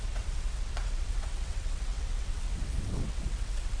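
Steady low hum with a few faint light ticks in the first second and a half, as a stylus taps and draws on a smartboard's glass screen.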